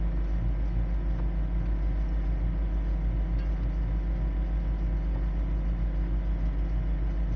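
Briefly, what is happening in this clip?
A sailing yacht's inboard diesel engine running steadily under way, with an even, regular throb.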